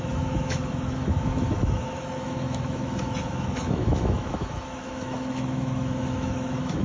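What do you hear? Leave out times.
Boat engine running steadily, a constant low hum over a rushing noise, with a few light clicks and knocks.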